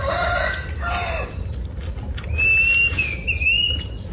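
Chickens calling: short pitched calls in the first second and a half, then a long, high, wavering rooster crow from about halfway in, the loudest sound.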